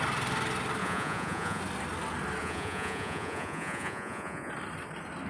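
Steady outdoor background noise: an even rushing hiss with a faint hum under it, easing off slightly near the end.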